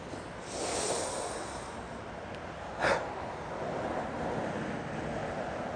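A person breathing heavily and sniffing while crying: one long breath about half a second in and a sharp sniff about halfway through, over a steady low background hum.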